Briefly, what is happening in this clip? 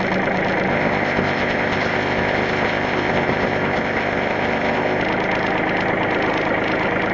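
John Deere 2720 compact tractor's three-cylinder diesel engine running while working its front-end loader.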